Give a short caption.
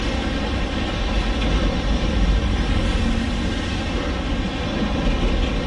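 Steady whining hum of a multirotor camera drone's propellers, an even stack of tones holding level throughout, over a low rumble.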